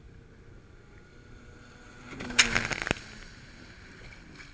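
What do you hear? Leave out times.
Jet skis running on open water.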